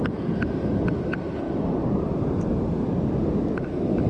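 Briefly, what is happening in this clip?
Surf washing onto the beach and wind buffeting the microphone as a steady rushing noise, with light irregular clicks throughout.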